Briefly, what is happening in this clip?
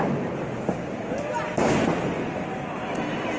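Wrestlers' bodies slamming onto a wrestling ring's mat: four sharp bangs.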